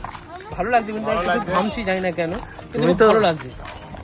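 Voices talking while walking, over a faint steady high hiss.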